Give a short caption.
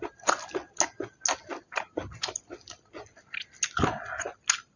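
A person eating mutton curry by hand with many short wet chewing and biting sounds.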